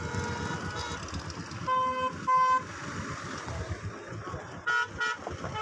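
Vehicle horns honking: two short toots a little over half a second apart, then three quicker toots near the end, over steady road noise.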